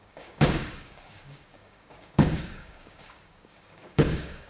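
Straight knee strikes landing on Thai pads: three sharp slaps, about one every 1.8 seconds, each fading with a brief echo.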